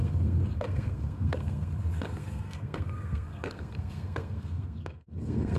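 A steady marching beat of sharp percussive strikes, about one every 0.7 seconds, over a low steady hum. It stops abruptly about five seconds in.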